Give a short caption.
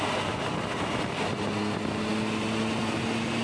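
Triumph Tiger 1200 motorcycle at highway speed: heavy wind rush on the microphone over the steady hum of its three-cylinder engine and tyre noise.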